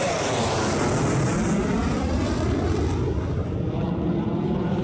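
F-16 fighter jets passing overhead with a loud jet roar; the high hiss fades away after about three seconds, leaving a lower rumble.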